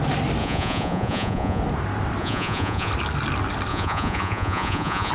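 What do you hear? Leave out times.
Plastic wrap crackling as it is stretched and handled over a glass bowl.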